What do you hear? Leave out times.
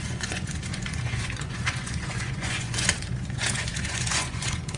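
Paper crinkling and rustling as a heavily pleated origami sheet is worked through its folds by hand: faint, irregular and continuous, over a steady low hum.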